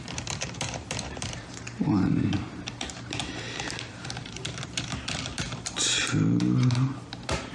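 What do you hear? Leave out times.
Small screwdriver working tiny screws out of a laptop's metal frame, with a quick, irregular scatter of light metallic clicks and ticks as the tip engages, turns and the screws are lifted out.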